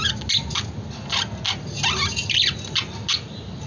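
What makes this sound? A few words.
budgerigar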